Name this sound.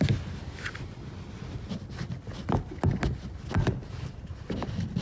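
ISOFIX connector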